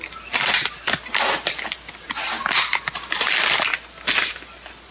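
Soft plastic pack of baby wipes rustling and crinkling in the hands as wet wipes are pulled from it one-handed and handled, in a string of short bursts, with one sharp click about halfway through.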